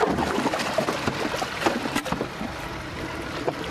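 Water splashing and trickling in a boat's deck fish box as a fish is worked in, with scattered knocks against the hatch.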